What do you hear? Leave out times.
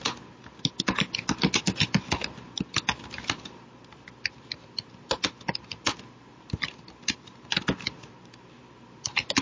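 Typing on a computer keyboard: quick runs of key clicks in bursts, with short pauses between words and phrases.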